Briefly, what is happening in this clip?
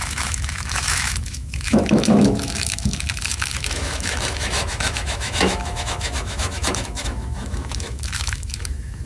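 Handling and unwrapping the pieces of a fire starter kit: packaging crinkling and tearing, rubbing, and scattered light clicks and knocks, with a few louder short knocks.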